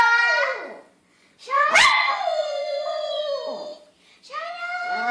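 Maltese dog howling along with a girl's singing: three long, wavering howls, each sliding down in pitch at the end.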